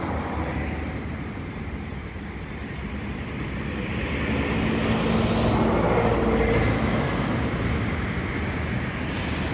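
Airbus A321 airliner flying low overhead on approach, its jet engine rumble swelling to its loudest about five to six seconds in, then easing off slightly.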